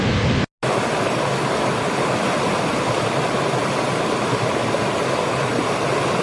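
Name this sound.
waterfall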